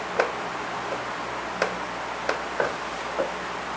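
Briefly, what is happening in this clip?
Cats' claws clicking and tapping on wooden floorboards during a play fight: about a dozen short, sharp clicks at uneven intervals over a steady background hiss.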